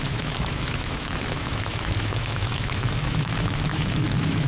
Netzow, Templin, Deutschland - walking in the forest, raining
walking through a forest near village Netzow, it's cold and raining
(Sony PCM D50, OKM2)